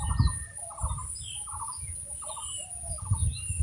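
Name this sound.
bird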